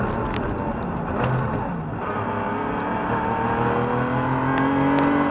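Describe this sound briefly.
The air-cooled flat-six engine of a 1985 Porsche 911 Carrera, heard from inside the cabin while driven hard. It rises in pitch under acceleration and drops back several times as the driver lifts, with a few sharp clicks along the way.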